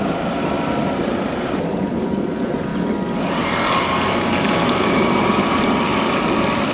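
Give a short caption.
Radio-controlled model fire boat running at speed.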